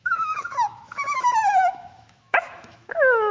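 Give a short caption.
Puppy whimpering and whining.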